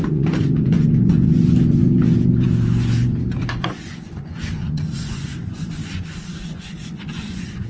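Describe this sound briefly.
Paintbrush stroking teak sealer onto bare teak slats: a run of short, scratchy brushing rubs.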